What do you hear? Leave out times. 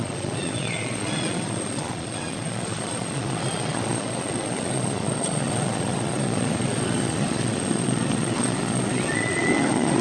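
Steady outdoor background rumble.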